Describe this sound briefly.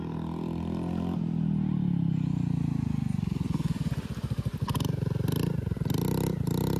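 Scooter engine running through a freshly fitted aftermarket Akrapovic-style exhaust.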